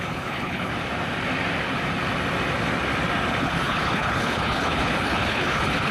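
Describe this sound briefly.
Engines of several vintage farm tractors running as a line of them drives up and past.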